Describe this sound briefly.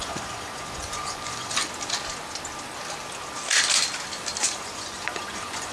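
Pruner blade snipping through pear branches.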